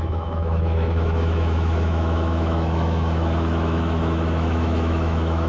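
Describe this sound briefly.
Cessna 172's piston engine and propeller droning steadily, heard inside the cockpit.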